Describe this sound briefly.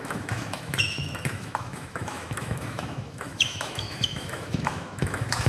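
Table tennis ball clicking back and forth off paddles and table during a fast doubles rally.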